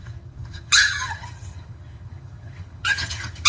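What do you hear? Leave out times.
Pug puppy yipping and whining in short, high-pitched barks, one or a few at a time with pauses between.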